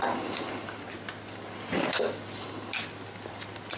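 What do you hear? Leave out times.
Hand-tapping a thread into a metal bushing held in a lathe chuck.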